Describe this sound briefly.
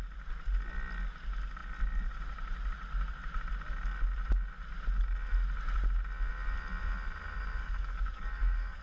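Dirt bike engine running and revving up and down with the throttle as the bike rides over rough grass, with heavy wind rumble on the helmet-mounted microphone and a few brief knocks from bumps.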